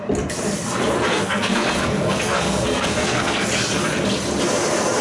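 Water running from a kitchen tap into a stainless-steel sink, turned on suddenly and running steadily with a splashing rush.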